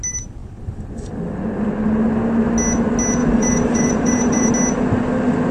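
Microhoo mini air cooler's touch panel gives one short high beep, then the cooler's fan spins up to a steady hum with air noise. A few seconds in, the panel beeps seven more times in quick succession, about three beeps a second.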